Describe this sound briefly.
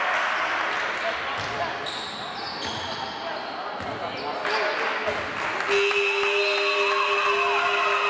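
Basketball game in a gym: spectators shouting over a ball bouncing on the hardwood floor.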